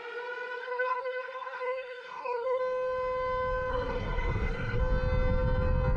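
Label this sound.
siren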